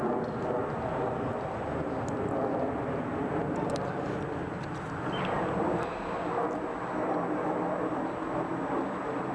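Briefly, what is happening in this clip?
Jet airliner engine noise, steady and loud, from a Boeing 737-800 passing overhead.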